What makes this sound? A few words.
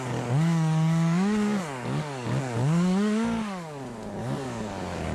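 chainsaw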